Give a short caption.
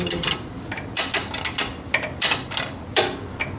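A metal wrench clicks against a bolt and the engine's metal in short, irregular taps as a tight bolt on a Harley-Davidson engine is worked loose a bit at a time.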